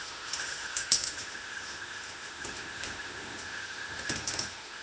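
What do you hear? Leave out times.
K'nex ball machine running: plastic balls rolling and clattering along its tracks and elements, with frequent sharp clicks and knocks, over a steady whir from the motor-driven chain lift.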